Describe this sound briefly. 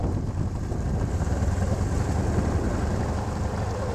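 Tohatsu 50 two-stroke outboard with a jet drive running at a steady speed, driving the boat upstream on a mountain river.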